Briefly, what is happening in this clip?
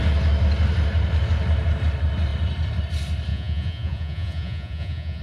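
Diesel locomotive horn sounding in rapid groups of short toots.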